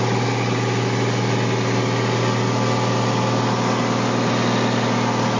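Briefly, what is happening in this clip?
Cessna light aircraft's engine droning steadily in flight, heard loud from inside the cockpit.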